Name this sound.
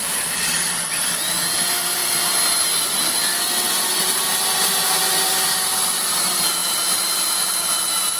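power tool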